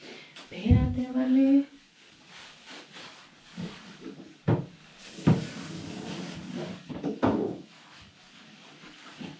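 Hands rubbing and lathering a wet dog's coat in a bathtub, with several sharp knocks against the tub and a brief hiss just past the middle. A short low voice-like hum about half a second in.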